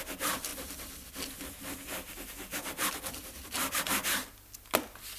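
Quick repeated rubbing strokes on a sheet of printing paper pressed over a carved wooden block, embossing names into a woodblock print. The strokes come in several runs, stop about four and a half seconds in, and are followed by one sharp tap.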